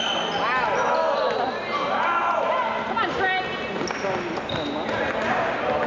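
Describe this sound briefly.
Basketball play on a hardwood gym floor: the ball dribbling, short high sneaker squeaks, and players and spectators calling out and talking throughout, echoing in a large gym.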